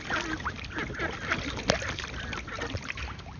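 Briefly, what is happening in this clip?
Three short, high-pitched, wavering calls from farm animals.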